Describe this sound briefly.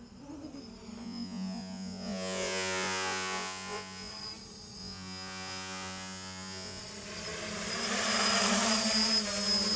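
DJI F450 quadcopter's propellers and motors buzzing loudly as it passes close, with a sweeping, shifting pitch.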